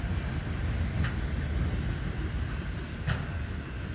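Autorack freight cars rolling past, a steady low rumble of steel wheels on rail with two sharp clicks, as the tail end of the train goes by; the rumble eases slightly near the end.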